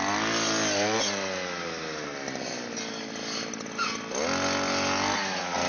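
Brush cutter engine revving up under load as the blade cuts into a thick branch. The pitch rises, drops back, then rises again near the end.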